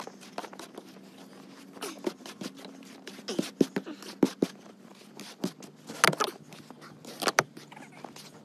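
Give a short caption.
Irregular clicks, knocks and scrapes over a faint steady hum.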